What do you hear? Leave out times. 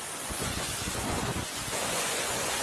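Steam pressure washer jet hissing steadily as it sprays into a car engine bay.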